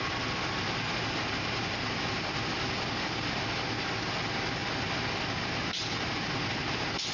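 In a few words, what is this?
diesel locomotive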